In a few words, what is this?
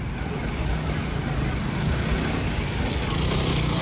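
vehicle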